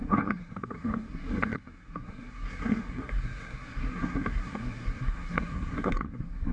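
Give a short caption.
Wind buffeting the microphone of a rig-mounted action camera while a windsurf board planes over chop, a steady rumble of wind and rushing water crowded with quick, irregular knocks and slaps.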